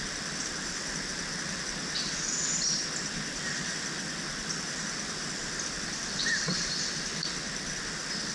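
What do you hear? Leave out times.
Outdoor swamp ambience: scattered short bird chirps and calls over a steady background hiss, with a couple of sharper, louder chirps along the way.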